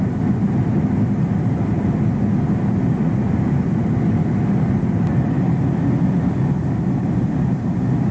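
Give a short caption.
Airliner cabin noise in flight aboard a Boeing 747: a steady, low rush of airflow and engine noise.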